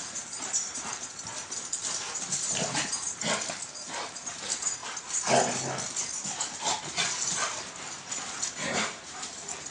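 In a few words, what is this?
dog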